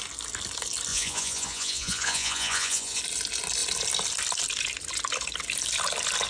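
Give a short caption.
Water poured in a steady stream into a stainless steel Instant Pot inner pot full of lentils and chopped vegetables.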